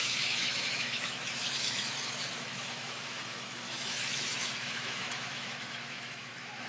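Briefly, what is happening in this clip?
Diced potatoes, ham and onion sizzling in butter in a nonstick skillet as they are stirred with a spatula, over a steady low hum.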